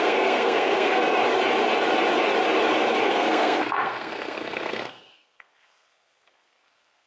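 Handheld gas blowtorch flame running with a steady hiss as it chars a chestnut wood handle. The hiss weakens about four seconds in and dies away about a second later, leaving near silence.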